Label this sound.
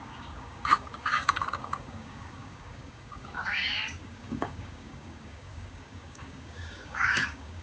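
cat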